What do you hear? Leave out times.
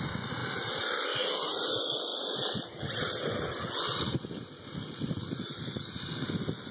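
Remote-control drift car's motor whining.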